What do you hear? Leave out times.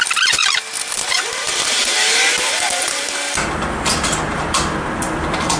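Small sharp clicks and taps of plastic model-kit parts being handled and pressed together.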